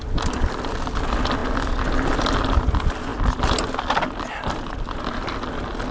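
Mountain bike descending a dry, rocky dirt trail at speed: tyres rolling and crunching over dirt and stones under a steady low rumble, with scattered sharp clicks and knocks from the bike over bumps.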